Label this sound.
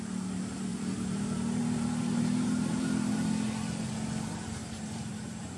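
vehicle engine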